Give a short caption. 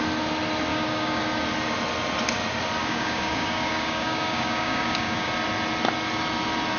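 Home-built induction heater rig running: a steady hum of several held tones over a hiss, with a few scattered clicks.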